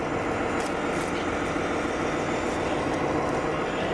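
Radio-controlled 6x6 model tractor unit driving over dirt, its motor and drivetrain making a steady running sound.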